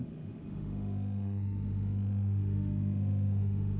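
A steady low hum with a few evenly spaced overtones, coming in about half a second in and holding level.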